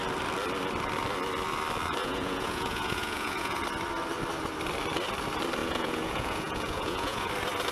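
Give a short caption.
Agrale 27.5's 190 cc two-stroke single-cylinder engine under way, its pitch rising and falling repeatedly as the throttle opens and closes through the gears, over wind and road noise.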